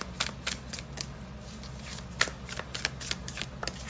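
A tarot deck being shuffled in the hands: a steady run of quick, irregular card clicks and flicks.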